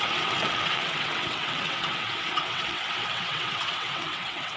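Sauce sizzling as it hits hot oil and fried spices in a frying pan: a steady hiss that slowly eases off.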